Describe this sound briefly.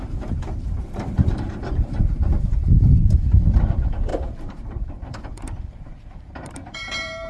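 Bullock cart on the move.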